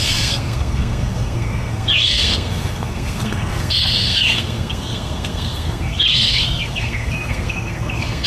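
Northern mockingbirds scolding a hawk near their nest: short harsh calls about every two seconds, with quick swooping whistled notes and a rapid run of short notes about seven seconds in. A steady low rumble runs underneath.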